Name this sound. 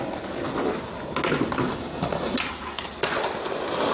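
skateboard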